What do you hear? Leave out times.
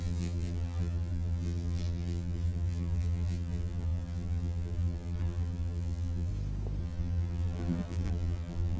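A steady low hum with many evenly spaced overtones starts abruptly and runs on unchanged, with faint scattered crackles above it.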